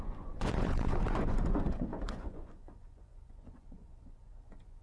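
Car collision heard from inside the car by its dashcam: a sudden loud crash about half a second in, crunching on for about a second and a half before dying away to low road rumble.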